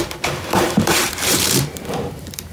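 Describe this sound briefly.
Cardboard shipping box and shrink-wrapped boxed set rustling and scraping as the set is pulled out of the box onto a wooden table.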